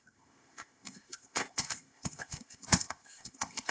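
Keys of a calculator being pressed: a quick, irregular run of sharp clicks starting about a second in.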